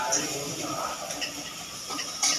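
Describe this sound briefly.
A metal spatula scraping and knocking against a metal kadai as a thick onion-and-spice masala is stirred and fried down, in irregular strokes.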